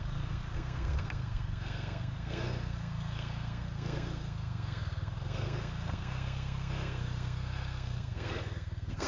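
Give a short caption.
2006 Yamaha 250 dirt bike engine running at low speed along a trail, a steady low rumble heard from the rider's helmet.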